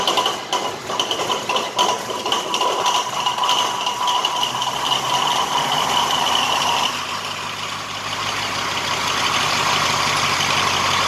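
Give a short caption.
A Pielstick 16PA4V185VG sixteen-cylinder diesel engine of an Alsthom locomotive starting up. A rising whine as it is turned over.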